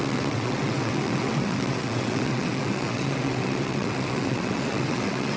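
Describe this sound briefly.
R142 subway train standing at the platform with its doors open, its air-conditioning and auxiliary equipment giving a steady hum over a constant rushing noise, with a few faint clicks.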